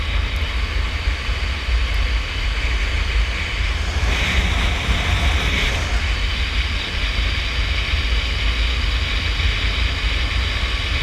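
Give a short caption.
Motorcycle riding: wind buffeting the microphone over the steady run of the bike's engine.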